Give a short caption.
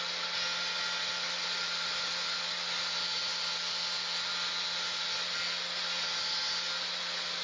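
Electric angle grinder running steadily at full speed, a constant whine over a loud hiss that does not change.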